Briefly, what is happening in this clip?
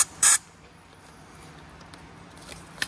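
Compressed air hissing in two short bursts.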